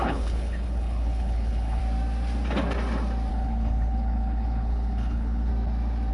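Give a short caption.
Hitachi EX120 long-arm excavator's diesel engine running steadily as the machine works, with a steady high whine.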